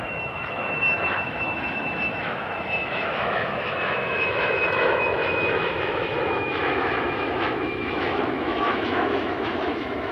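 Airplane engine noise: a steady rushing drone, growing slightly louder, with a faint high whine that slowly falls in pitch.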